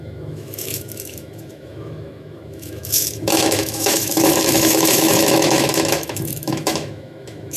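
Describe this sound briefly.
Small plastic seed beads pattering down into a plastic tub.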